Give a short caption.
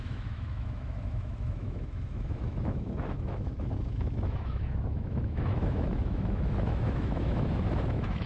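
Adventure-touring motorcycle engine running under way, with wind noise on the onboard microphone.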